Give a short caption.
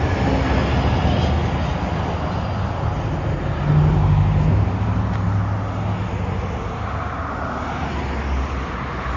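Road traffic passing close by: cars and trucks going by one after another, the sound swelling and fading with each pass.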